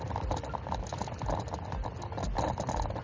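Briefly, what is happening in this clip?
Bicycle riding noise: wind rumbling in pulses on the handlebar-mounted microphone, with a fast, continuous rattle and clatter from the bike rolling over the asphalt path.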